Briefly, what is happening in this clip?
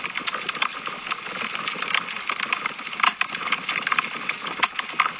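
Wood fire crackling steadily, logs burning in a fireplace: a dense, irregular run of small pops and snaps over a soft hiss.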